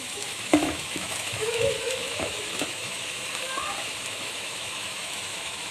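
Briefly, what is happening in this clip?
Hot oil sizzling steadily under a pile of freshly added shredded cabbage in a wok, with a few short, sharp clicks and knocks scattered through.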